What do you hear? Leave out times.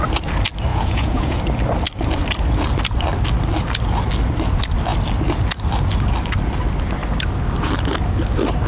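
A person eating grilled fish and rice by hand, close to a clip-on microphone: fingers pulling the fish apart and chewing, heard as many small irregular clicks and crackles over a steady low rumble.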